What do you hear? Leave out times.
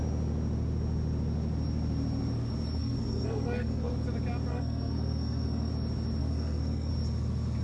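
Dive boat's engine running steadily under way, a deep steady drone with a thin high whine above it.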